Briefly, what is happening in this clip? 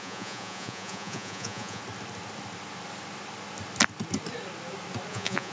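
Computer keyboard typing.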